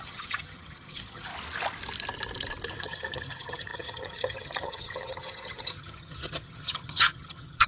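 Filtered water trickling from a hand-squeezed water filter into a plastic water bottle, a steady pour that stops about six seconds in. It is followed by a few sharp clicks of the bottle being handled near the end.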